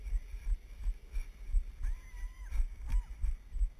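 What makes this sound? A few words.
footsteps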